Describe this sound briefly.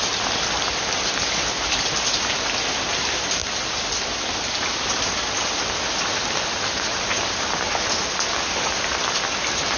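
Steady rain falling on wet concrete paving, puddles and a plastic channel-drain grate.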